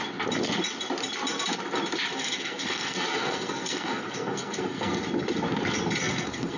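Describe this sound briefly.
Cattle unloading from a livestock semi-trailer: hooves knock and clatter on the trailer's metal floor and ramp over the steady idle of the truck's engine.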